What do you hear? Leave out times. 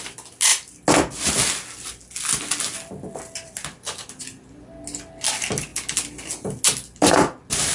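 Bubble wrap crinkling and crackling as it is handled and wrapped, with packing tape being pulled off the roll in rasping rips. The sounds come irregularly.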